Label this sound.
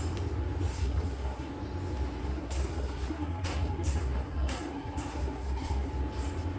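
pencil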